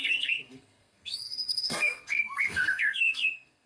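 A songbird singing: clear whistled phrases, a rising whistle in the middle, then a quick run of twittering notes with a sharp click among them.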